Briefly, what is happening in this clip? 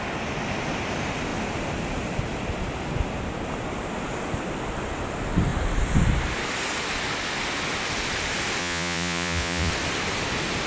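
Sea surf breaking and washing up the beach as a steady hiss.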